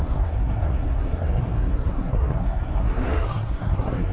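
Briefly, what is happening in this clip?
Heavy wind rush on the microphone of a DIY 3000-watt electric bike riding at speed, over a faint steady whine from its electric motor.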